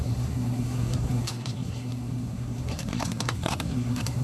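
A plastic vacuum-sealed food bag crackling and crinkling in the hand as it is picked up and handled. There is a run of sharp crackles in the second half, over a steady low hum.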